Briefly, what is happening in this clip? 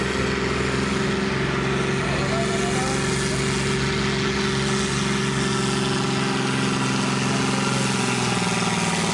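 Diesel engine of a John Deere farm tractor running hard under load as it pulls a weight-transfer sled in a tractor pull.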